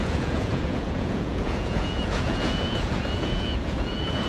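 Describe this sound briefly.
HO-scale model log train rolling by.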